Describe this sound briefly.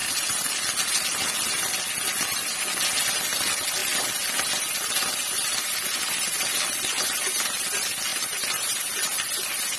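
Cauliflower and carrot pieces sizzling in hot oil in a stainless steel pan.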